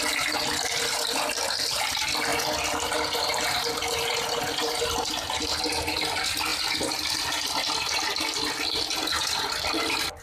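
Water running steadily from the outlet valve of a wood-fired water boiler, then cut off suddenly near the end.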